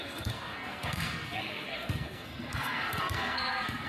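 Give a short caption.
Volleyballs bouncing and thudding irregularly on a hardwood gym floor, echoing in a large hall.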